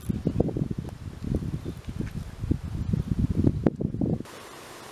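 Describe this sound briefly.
Wind gusting on the camera microphone, a loud uneven low rumble.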